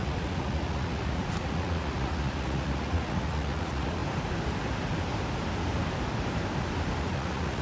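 Gullfoss, a large two-tiered waterfall, rushing steadily: a dense, even noise of heavy falling water with no breaks.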